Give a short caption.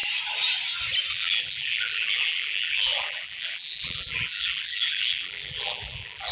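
A colony of budgerigars chattering, many chirps and warbles overlapping without a break.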